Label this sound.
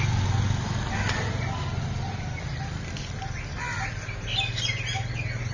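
birds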